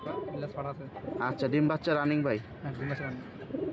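Domestic pigeons cooing, with a man's voice over them.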